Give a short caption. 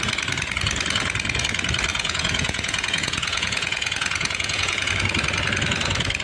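JCB 3DX backhoe loader's diesel engine running steadily as the machine moves about.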